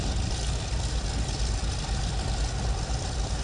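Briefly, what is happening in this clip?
Vought F4U Corsair's Pratt & Whitney R-2800 radial engine running on the ground with the propeller turning.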